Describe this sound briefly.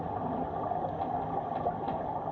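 Steady muffled underwater noise of a swimming pool heard from the pool floor, a constant water hiss with a few faint clicks.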